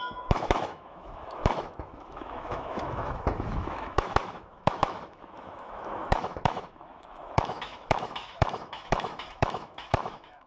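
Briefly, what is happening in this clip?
Pistol shots fired in quick pairs and strings, with short pauses as the shooter moves between positions.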